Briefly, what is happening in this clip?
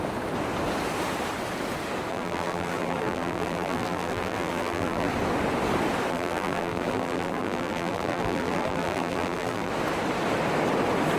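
Surf at an ocean inlet: waves breaking and washing in a steady rush that swells and eases, with some wind.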